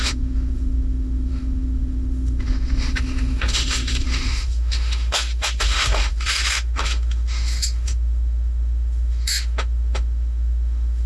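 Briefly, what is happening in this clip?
Small plastic and metal kit parts being handled on a workbench: scattered light clicks and brief rustles as pieces are picked up and set down, over a steady low hum.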